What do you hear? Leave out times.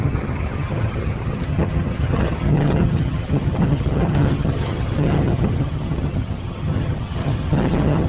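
Strong gusting wind blasting the phone's microphone, over storm waves surging and breaking across a concrete breakwall that the sea has risen above.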